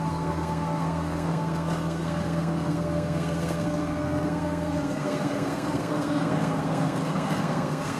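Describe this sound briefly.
Interior sound of a 2006 Orion VII diesel city bus (Cummins ISL engine, Allison five-speed automatic) cruising: a steady engine drone under road noise, with a couple of steady whining tones on top.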